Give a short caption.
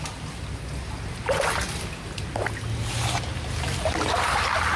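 Muddy water sloshing and splashing around a person wading waist-deep.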